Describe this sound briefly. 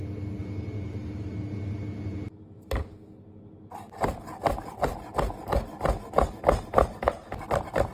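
Large kitchen knife chopping raw beef fillet on a wooden cutting board.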